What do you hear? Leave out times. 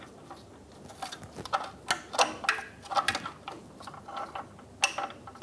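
Irregular light metal clicks and taps from a parking brake shoe adjuster being fitted between the drum-in-hat parking brake shoes and worked by hand.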